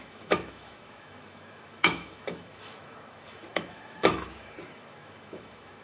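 Cast-iron hand-lever dough press clacking as its lid is closed, the lever pushed down on a dough ball and the press opened again: about seven sharp metal knocks, some with a short ring.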